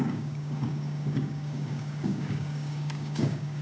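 A steady low hum, with faint scattered knocks and rustles over it.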